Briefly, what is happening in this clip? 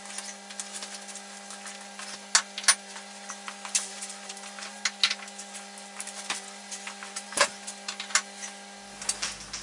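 Irregular metallic clinks and knocks as wheels and their axles are fitted onto a metal tube frame.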